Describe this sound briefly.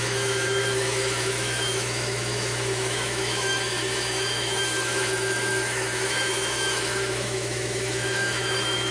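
Band saw ripping a long wooden strip, a bright high-pitched whine over the steady low hum of a dust collection system.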